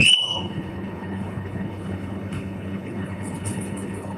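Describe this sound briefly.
Parrots giving short, loud, rising whistled calls, about six spread out at irregular gaps with a few fainter ones between, over a steady low hum.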